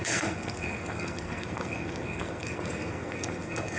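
Mostly quiet, with a light clink of a metal spoon against the steel pan about a third of a second in, and soft spoon clicks near the end as the brinjal gravy is stirred.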